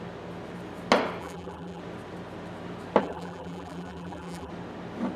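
Two sharp metallic clinks about two seconds apart from a steel tap handle being worked by hand, its metal parts knocking together while its threads are cleaned with a cloth.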